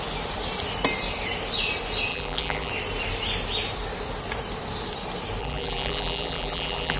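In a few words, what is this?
deep frying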